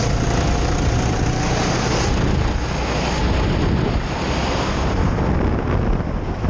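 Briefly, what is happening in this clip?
Go-kart running at speed on a track, its motor note rising in pitch several times as it accelerates, over heavy wind rush on the kart-mounted microphone.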